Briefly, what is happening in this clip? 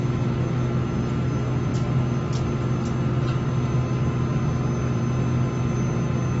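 Steady low electrical hum with a faint hiss underneath, and a few faint clicks.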